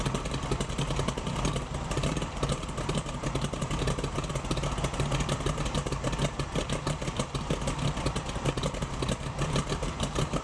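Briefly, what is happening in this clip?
Small-block 350 V8 with a Comp Cams Thumpr cam and chromed headers into sidepipes, idling with a lumpy, choppy hot-rod rumble.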